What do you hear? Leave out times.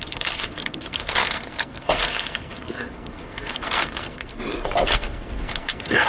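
Ratchet wrench with a cap-type oil filter wrench being worked on a car's oil filter to loosen it: irregular bursts of ratchet clicks and metal clinks, with short pauses between strokes.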